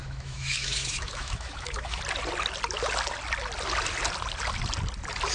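Shallow seawater splashing and sloshing while a hooked kingfish is fought from the shore. There is a brighter, hissing splash about five seconds in.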